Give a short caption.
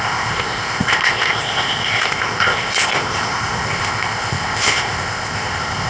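Scattered light clicks and knocks from a wooden beehive being handled, over a quiet outdoor background.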